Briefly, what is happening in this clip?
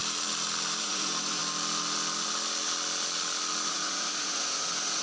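Dongcheng corded electric jigsaw running steadily, its blade cutting a curve through a thick wooden panel without a pause.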